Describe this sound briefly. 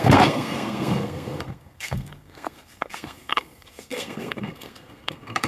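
Handling noise.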